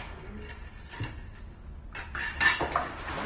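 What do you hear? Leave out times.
Unpacking a flat-pack garment rack: the cardboard box and plastic-wrapped metal poles being handled, with irregular rustling and scattered knocks and clinks of the metal parts.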